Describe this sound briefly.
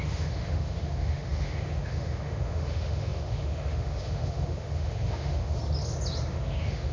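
Garden ambience: scattered faint bird chirps over a steady low rumble.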